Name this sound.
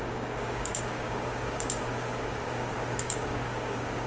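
computer mouse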